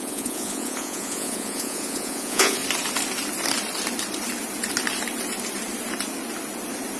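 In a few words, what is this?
frying oil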